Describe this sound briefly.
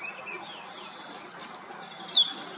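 A small bird singing: a quick, varied run of high chirps and whistles, several notes sweeping sharply downward, with fainter calls before and after.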